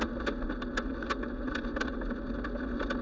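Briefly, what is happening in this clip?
Steady rumble and wind noise of a bicycle ride on a paved path, picked up by a camera mounted on the bike, with frequent small clicks and rattles from road vibration.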